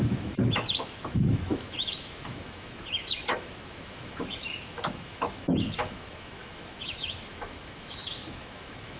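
Small birds chirping, short high calls about once a second, with several dull knocks and thumps mixed in, the loudest about six seconds in.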